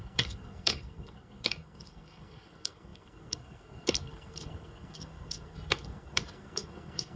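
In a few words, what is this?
bench grinder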